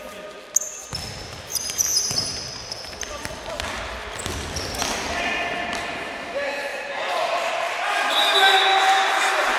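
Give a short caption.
Indoor futsal play: the ball is kicked and bounces on the hard sports-hall floor, shoes squeak sharply on the floor, and players call out, all echoing in the large hall.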